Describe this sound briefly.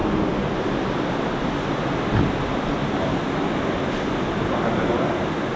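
Steady rushing noise of an air-conditioning system filling an indoor hall.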